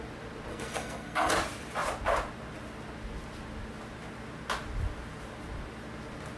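Plastic spiral telescopic stool being pulled out from its flat disc: a quick run of plastic clattering and clicks about one to two seconds in, then a single sharp knock a couple of seconds later.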